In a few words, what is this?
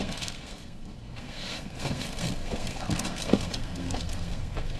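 chiropractic table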